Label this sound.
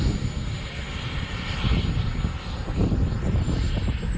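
turbine engine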